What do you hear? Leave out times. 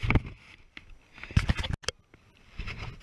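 Wind rumbling on a handheld action camera's microphone, with many irregular knocks and thumps as the camera is handled and carried, and indistinct voices.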